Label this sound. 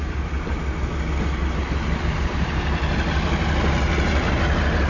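diesel locomotive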